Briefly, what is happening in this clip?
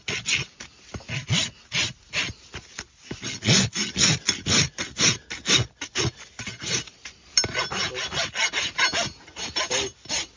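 Farrier's rasp filing a horse's hoof in quick, repeated back-and-forth strokes, with a few short pauses between runs of strokes.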